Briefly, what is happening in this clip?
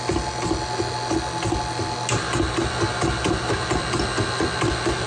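KitchenAid Artisan tilt-head stand mixer running empty at a low speed setting.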